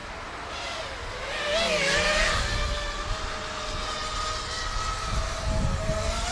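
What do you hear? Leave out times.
EMAX Hawk 5 five-inch FPV racing quadcopter in flight: the whine of its brushless motors and propellers rises and falls in pitch as the throttle changes.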